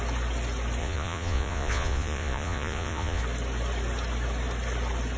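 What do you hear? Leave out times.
Water trickling and running steadily in a koi fry tank, over a low steady hum.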